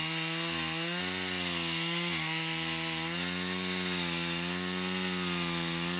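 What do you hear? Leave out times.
Two-stroke chainsaw running at high revs as it strips bark along the top of a log, its pitch dipping and recovering over and over as the chain bites in under load.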